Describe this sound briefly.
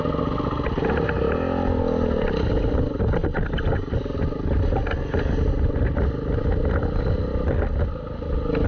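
Dirt bike engine running steadily under way with frequent knocks and rattles.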